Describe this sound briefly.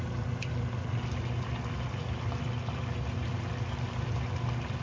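Marinated chicken sizzling and bubbling in its sauce in a wok, a steady cooking noise over a low hum, with a few light metallic clicks from kitchen scissors and tongs.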